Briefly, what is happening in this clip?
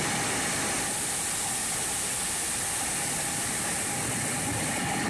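Car engine running steadily with road and wind noise, heard from inside the cabin.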